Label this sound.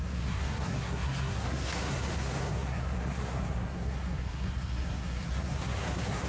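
waves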